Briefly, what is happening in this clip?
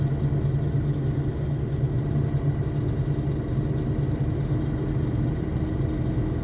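Vehicle engine running steadily under way, a constant low drone heard from inside the cab.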